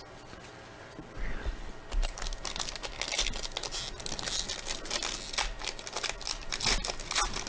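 Foil wrapper of a Panini Contenders baseball card pack being torn open and crinkled by hand. The crackling starts about one and a half seconds in and comes as rapid sharp crackles for the rest of the time.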